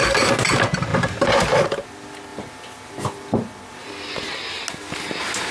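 Glass beaker being handled, with the sticks in it clattering and knocking against the glass in a rapid run of knocks, then two single clinks. A faint steady hiss follows near the end.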